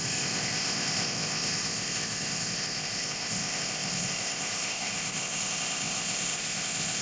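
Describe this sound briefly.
A motor running steadily, with a constant hiss over a low hum.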